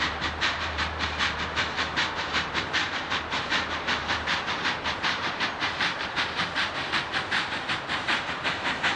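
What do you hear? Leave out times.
Steam locomotive running with its train.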